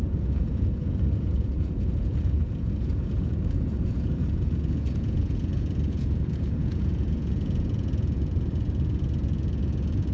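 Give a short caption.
Heard inside the cabin, an Airbus A319 takes off: its jet engines run steadily at takeoff power under a heavy low rumble.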